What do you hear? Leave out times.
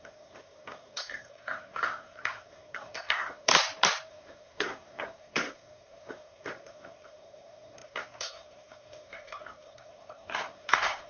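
Crispy coating of KFC spicy fried chicken crunching irregularly as it is bitten and chewed, in quick clusters of crunches with short pauses between. A steady thin whine runs underneath.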